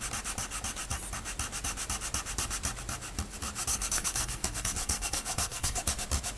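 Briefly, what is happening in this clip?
Fine-toothed hobby saw cutting a resin model part off its sprue.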